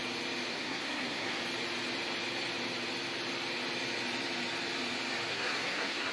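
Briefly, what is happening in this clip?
Vacuum cleaner running steadily with a constant hum, its brush attachment being worked over a tiled backsplash to suck the scraped grout dust out of the joints.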